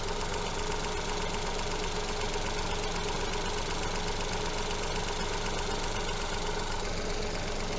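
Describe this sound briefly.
Small three-cylinder petrol engine idling steadily, with a fast, even ticking over its running.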